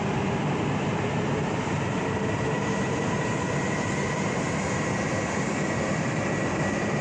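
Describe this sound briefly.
Coupled E6-series and E5-series Shinkansen trains pulling out of the platform and gathering speed: a steady rolling rumble.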